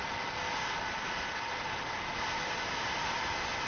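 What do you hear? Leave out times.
BobsCNC E3 CNC router's spindle running with a steady high whine as the bit cuts into the wood board, its pitch wavering slightly a few times.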